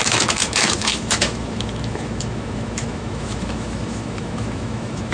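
Foil wrapper of a Panini Prizm basketball card pack crinkling as it is peeled off the cards during the first second and a half, then quiet card handling with a single sharp click of cards near the end.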